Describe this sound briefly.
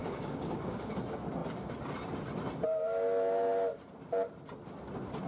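Footplate of a Bundaberg Fowler 0-6-2T narrow-gauge steam locomotive on the move: steady rattle and rail noise.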